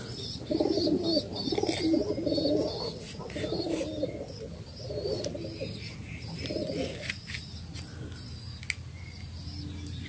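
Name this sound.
pigeon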